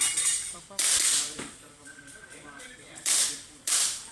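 Airsoft pistol firing: sharp pops, a quick pair about a second in, then two more near the end about half a second apart.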